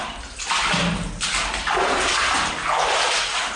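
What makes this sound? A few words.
footsteps in water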